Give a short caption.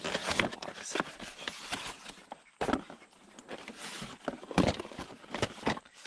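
Rustling and clattering of a cardboard box and plastic parts being handled, with sharp knocks.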